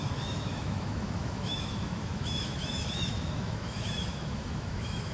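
Short high-pitched chirping calls, scattered and then four in quick succession about halfway through, over a steady low rumble.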